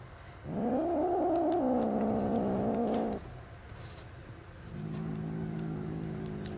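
Angry kittens growling: one long, drawn-out yowl that rises and then falls in pitch, about half a second in. A lower, steady growl follows from about four and a half seconds in, and a hiss starts at the very end.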